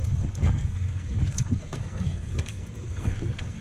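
Wind buffeting the microphone in a low, uneven rumble over the water noise around a small fishing boat.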